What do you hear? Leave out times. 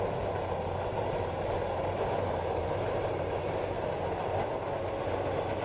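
Shantui crawler bulldozer working: its diesel engine runs steadily under load and its steel tracks roll as it pushes soil and stone.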